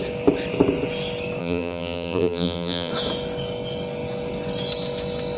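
Light clicks of a knife cutting cubes off a hand-held raw potato, with the pieces dropping into a plastic colander, the loudest click near the end. Birds chirp in the background, with a short run of falling chirps about halfway through.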